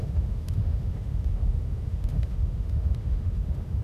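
Low steady rumble with a few faint clicks: background noise of a recording played from a worn vinyl record, with no voice on it.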